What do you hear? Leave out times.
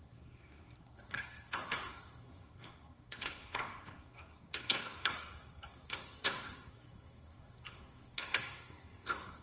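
A hand wrench clicking and clinking on the exhaust header bolts of a small go-kart engine as they are tightened. The clicks are short and sharp, come at irregular times and sometimes in quick groups, with pauses between.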